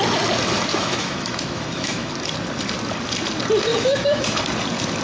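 A baby's hands slapping the water of a swimming pool: small splashes, with spray and sloshing, over a steady wash of water. A short rising voice comes in briefly at the start and again about three and a half seconds in.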